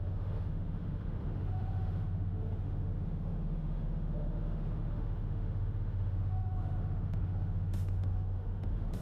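Boat engine running steadily under way, a loud, even low hum. A few sharp clicks come near the end.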